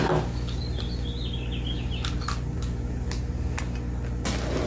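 Handling sounds of a box cutter and a cardboard shipping box: a thump at the start, a few sharp clicks as the retractable utility knife is readied, then scraping noise near the end as the blade starts on the box's packing tape.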